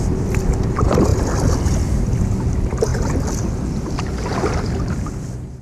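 Kayak paddling: paddle strokes in the water with wind buffeting the microphone, and a few sharp knocks and clicks. The sound cuts off abruptly near the end.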